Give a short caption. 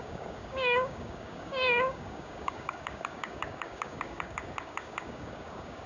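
Indian ringneck parrot mimicking a cat's meow.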